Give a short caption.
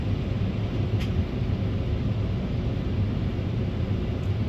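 Cabin noise inside an Embraer 190 airliner at taxi: a steady low rumble from its CF34 turbofan engines at low thrust, with a few faint clicks.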